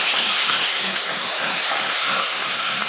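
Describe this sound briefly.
Water poured from a clay pot into a wok of hot oil with frying potatoes and pointed gourd, hissing and sizzling as it hits the oil.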